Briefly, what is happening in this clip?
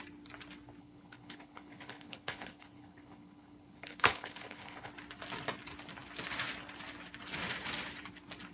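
Clear plastic mattress wrapping crinkling and rustling in irregular bursts as it is pulled and cut away, with sharp snaps and clicks.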